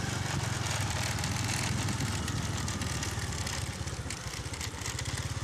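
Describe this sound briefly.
Small motorcycle engine running while riding along a bumpy dirt track.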